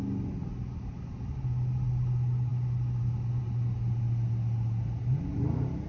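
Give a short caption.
Dodge Charger Scat Pack's 6.4-litre HEMI V8, heard from inside the cabin, idling steadily.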